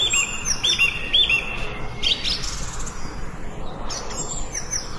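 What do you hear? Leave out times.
Songbirds singing: runs of clear repeated notes and fast high trills, with brief lulls.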